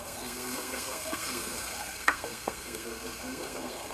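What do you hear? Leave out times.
Sliced beef sizzling in a wok as a wooden spatula stirs it, with a few sharp knocks of the spatula against the wok.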